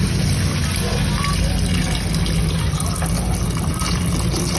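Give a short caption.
Water poured in a steady stream from a kettle into a wok of stir-fried vegetables and meat, splashing into the gathering broth.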